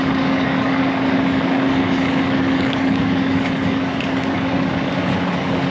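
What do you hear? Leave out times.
An engine running steadily, a constant hum over general outdoor background noise.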